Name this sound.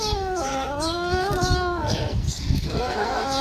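cat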